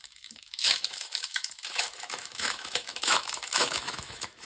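Foil wrapper of a Pokémon TCG booster pack crinkling and tearing as it is opened by hand, a run of irregular crackles starting about a second in.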